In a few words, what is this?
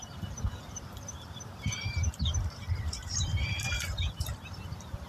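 sparrow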